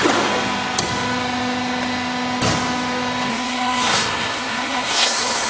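Two-head sawdust wood block machine running with a steady electric hum as it presses out compressed blocks. There is rustling at the start, a few sharp clicks, and two short hisses near the end.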